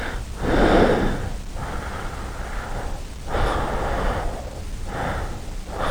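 A person breathing faintly, about half a dozen slow breaths in and out, each roughly a second long.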